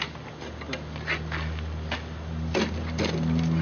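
A folding camping table with a plastic top and metal legs being lifted and handled, giving a few scattered knocks and clicks, the sharpest about three quarters of the way through.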